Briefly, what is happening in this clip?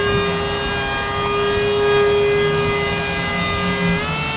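Radio-controlled model airplane's motor and propeller whining steadily in flight.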